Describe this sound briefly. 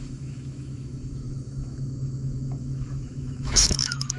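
A steady low hum runs throughout while a hooked spotted bass is played on a spinning rod.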